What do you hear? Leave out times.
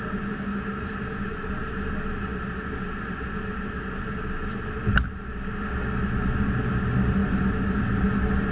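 Steady cockpit noise of an Embraer E190 airliner descending on approach: a rush of air with a constant hum.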